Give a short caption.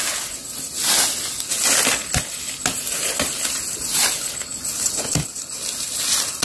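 A hooked hand blade chopping through dry grass and stalks at ground level.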